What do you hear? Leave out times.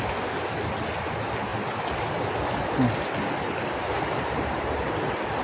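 Insects calling.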